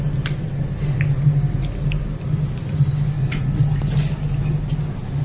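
Wet squelching and soft drips of a hand mixing chicken pieces through a thick green masala and curd marinade in a steel bowl, in scattered short squishes over a steady low hum.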